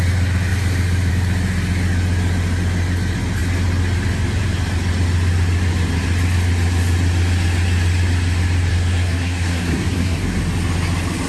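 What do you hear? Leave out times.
A heavy engine running steadily with a deep, even rumble.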